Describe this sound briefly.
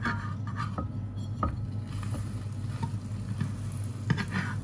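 Quesadilla frying in a non-stick frying pan.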